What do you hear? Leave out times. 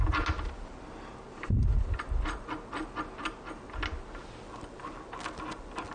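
Light metallic clicks and ticks as an MT2 collet is threaded onto the lathe's draw rod by hand at the spindle nose. A few dull thumps come in between.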